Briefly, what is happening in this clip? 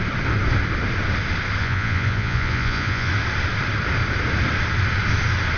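Skis running fast over groomed snow, a steady hiss and scrape of the edges, with wind rushing over the microphone as a low rumble underneath.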